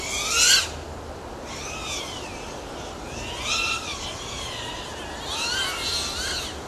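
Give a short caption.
FPV quadcopter's motors and propellers whining, the pitch rising and falling with the throttle.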